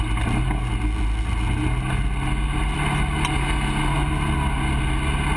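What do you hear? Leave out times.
ATV engine running close to the microphone under changing throttle.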